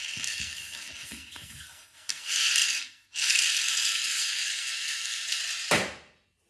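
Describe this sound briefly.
Small toy car's gears whirring with a ratcheting buzz as its wheels spin, in three runs.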